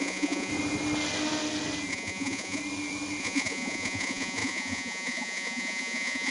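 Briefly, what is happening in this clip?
Walkera UFO MX400 quadcopter's motors and propellers whining steadily in flight, heard from a camera mounted on the airframe.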